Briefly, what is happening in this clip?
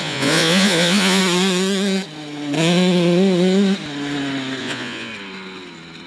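Dirt bike engine revving hard, its pitch climbing and dropping again and again as the rider works the throttle and shifts.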